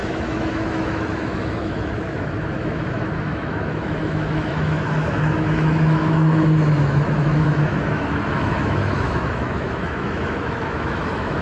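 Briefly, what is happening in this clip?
Steady tyre and engine noise of dense multi-lane highway traffic heard from an overpass.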